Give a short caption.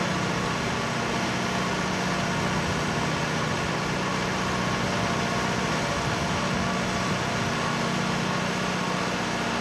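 Tractor engine running steadily while driving a PTO-powered post hole auger boring into the soil.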